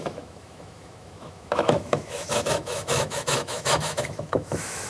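Thick cake batter being stirred by hand in a bowl, the utensil scraping and slapping through it in quick, irregular strokes, with a pause of about a second near the start. The batter is thick because only half of the wet ingredients are in.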